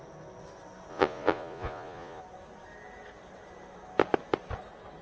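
Aerial firework shells bursting: two sharp bangs about a second in, then a quick run of four bangs a little after four seconds, each run followed by a low thud.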